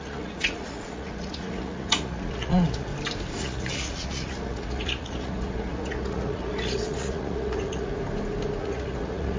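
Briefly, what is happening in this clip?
Close-up wet mouth sounds of a person eating stringy, cheese-covered rice porridge: scattered sticky clicks and smacks from chewing and from the wooden spoon.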